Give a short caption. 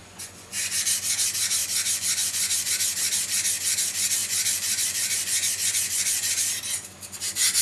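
Sashimi knife being sharpened on a wet whetstone, one side only: rapid back-and-forth scraping strokes of steel on stone.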